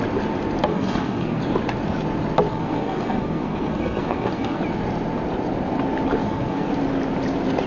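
Steady wash of lake water and wind around a small boat, with a couple of sharp knocks, a light one about half a second in and a louder one about two and a half seconds in.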